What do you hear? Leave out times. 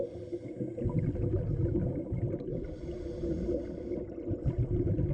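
Scuba diver's regulator breathing heard underwater.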